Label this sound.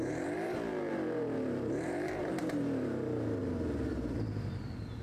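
car exhaust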